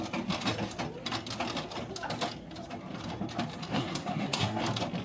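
Hand-pumped rail handcar being driven along its track, its lever mechanism clattering with a rapid, steady rattle of clicks.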